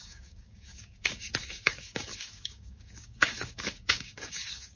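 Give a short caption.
A deck of tarot cards being shuffled by hand.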